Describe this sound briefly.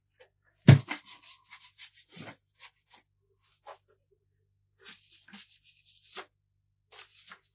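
An alcohol wipe rubbing over a glossy plastic PlayStation 3 casing, with scattered clicks and knocks as the case is handled.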